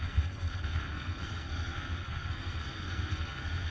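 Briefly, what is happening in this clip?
Motorbike running at a steady cruising speed, with wind buffeting the microphone as it rides.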